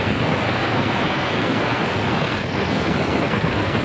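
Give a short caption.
Stihl chainsaw ripping lengthwise along the grain of a squared timber beam, its engine held at full throttle under load.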